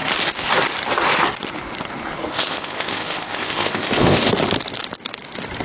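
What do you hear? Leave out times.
Skunk rummaging through trash in a garbage can, crinkling and rustling paper plates and food wrappers with irregular crackles and light knocks as it feeds on leftovers.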